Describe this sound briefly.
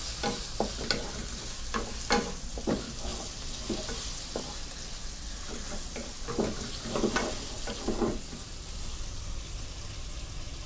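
Pork neck pieces and sliced shallots sizzling in oil in a stone-coated nonstick wok, with a wooden spatula stirring and scraping against the pan. A steady high sizzle runs under irregular knocks and scrapes of the spatula.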